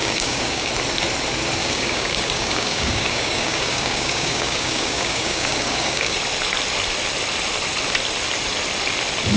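Moringa leaf and flower bhaji fritters deep-frying in hot canola oil in an electric skillet: a steady sizzle with a few faint ticks scattered through it.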